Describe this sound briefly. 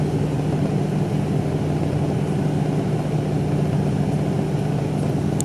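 Engine of a large route bus running as it drives through town, heard inside the passenger cabin.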